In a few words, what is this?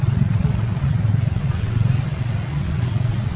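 rumble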